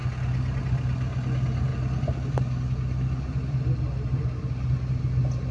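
A vehicle engine idling with a steady low hum, with a brief drop-out near the end.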